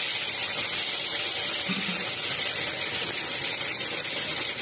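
Marinated chicken pieces sizzling loudly in hot oil in a wok over a high flame, a steady hiss just after the chicken goes in.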